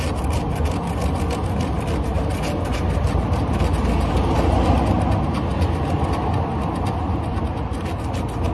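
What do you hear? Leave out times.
Scratch-off lottery ticket being scraped, a long run of quick rough scratching strokes over a steady low hum.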